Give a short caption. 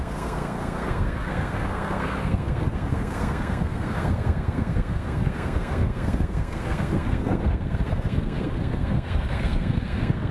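Riding noise on a moving motorcycle: wind rushing and buffeting over the microphone, with the vehicle and road traffic running underneath.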